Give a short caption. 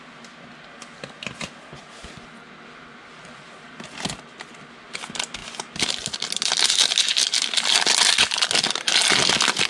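Trading cards being handled, with scattered small clicks and taps.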